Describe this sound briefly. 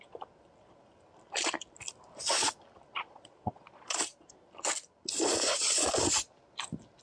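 Close-miked eating of spicy fire noodles: short slurps, wet mouth clicks and chewing.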